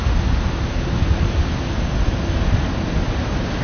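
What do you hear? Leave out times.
Typhoon wind blowing in a steady rush, buffeting the microphone with a low rumble.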